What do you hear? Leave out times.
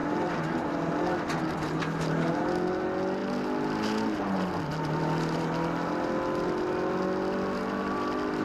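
Toyota Starlet EP82's engine heard from inside the cabin under hard driving, revving up and dropping back in pitch again and again through gear changes, with longer falls as it slows for bends. Road and tyre noise fills the background.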